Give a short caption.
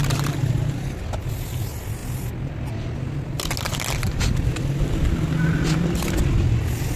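Aerosol spray-paint can hissing in several short bursts as black lines are sprayed onto a concrete wall, over a steady low rumble.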